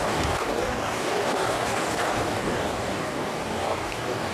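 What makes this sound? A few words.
waves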